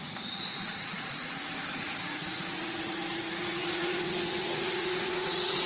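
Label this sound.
RC helicopter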